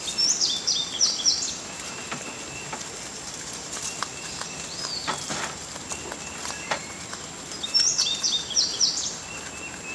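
Rabbits chewing and pulling at fresh leafy greens, a scatter of small crunches, clicks and leaf rustles. A songbird sings a short phrase of quickly repeated high notes twice, about half a second in and again near the end; these are the loudest sounds. A faint steady high whine runs underneath.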